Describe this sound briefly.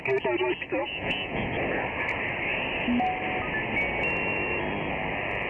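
Lower-sideband receiver audio from a Kenwood TS-590 HF transceiver on the 40 m band being tuned across busy frequencies. It gives garbled, overlapping voices of other stations and band noise.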